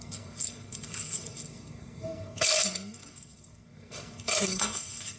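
A spoon scooping rolled oats out of a Quaker oats tin, clinking and scraping against the rim and sides about every two seconds. The loudest clink comes about two and a half seconds in.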